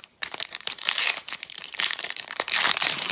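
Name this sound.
card pack wrapper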